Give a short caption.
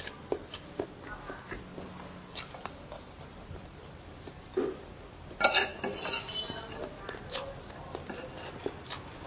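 Metal spoon and fork clinking and scraping against a ceramic plate while eating fried rice, with chewing between mouthfuls. Short scattered clinks.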